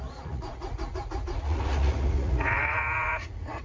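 Peterbilt semi-truck's diesel engine cranking on the starter, catching after about a second and a half, then running with a deep rumble that grows louder as it comes up to idle. A short pitched tone sounds about three seconds in.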